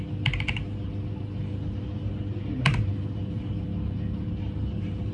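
Computer keyboard keystrokes: a quick run of several key presses in the first second, then a single louder key press about three seconds in as the typed mysql command is entered. A faint steady hum runs underneath.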